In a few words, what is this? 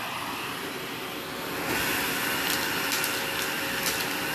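vacuum cleaner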